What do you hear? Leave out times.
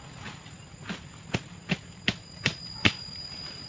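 A steady high-pitched insect trill.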